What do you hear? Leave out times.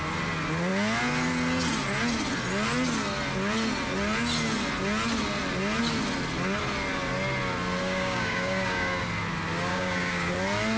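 Snowmobile engine running under throttle as the sled rides through snow, its pitch rising and falling again and again as the rider works the throttle, with a steady high whine underneath.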